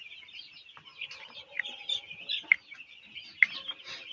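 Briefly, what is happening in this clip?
A large flock of six-day-old poultry chicks peeping continuously, a dense high-pitched chorus of overlapping chirps.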